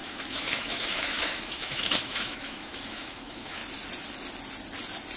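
Packaging wrapping rustling and crinkling in irregular crackles as it is pulled off an object by hand.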